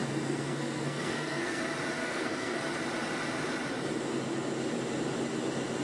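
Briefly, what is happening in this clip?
Steady roar of turbine engines and rushing air inside an aircraft in flight, with a high turbine whine that wavers in pitch. The sound shifts abruptly several times.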